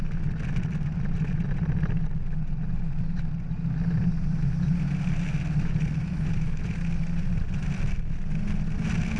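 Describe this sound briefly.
A Nissan C35 Laurel drift car's engine heard from its own onboard camera: a heavy low rumble throughout.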